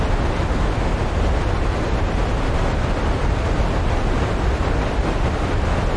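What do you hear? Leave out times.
Stream water rushing over rocks: a steady, loud wash with a heavy low rumble.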